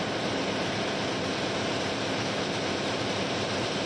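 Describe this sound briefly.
Rounded river pebbles pouring steadily from a barge's gravel heap through an opening, a continuous dense rattle of many stones sliding and clattering together.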